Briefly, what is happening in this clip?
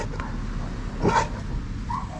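Dog barking.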